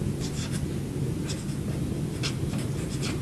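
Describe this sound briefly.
Felt-tip marker writing on paper.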